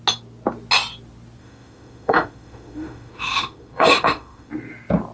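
Tableware being handled at a meal: a string of short clicks and knocks of plates, bowls and cutlery, the loudest about four seconds in.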